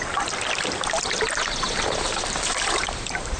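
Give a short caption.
Wooden canoe paddle working in calm water: soft trickling and dripping.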